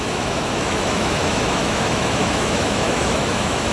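Steady rushing outdoor noise with no distinct events, heaviest in the low end.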